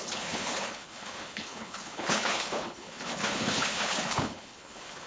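Cardboard boxes being handled: rustling and scraping as a smaller box is lifted out of a larger shipping carton, with a few light knocks.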